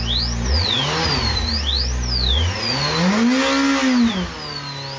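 Kawasaki motorcycle engine idling, with the throttle twisted by hand to rev it twice: a small rise and fall about a second in, then a bigger, louder rev about three seconds in that drops back to a steady idle. A high warbling alarm sweeps up and down about once a second throughout.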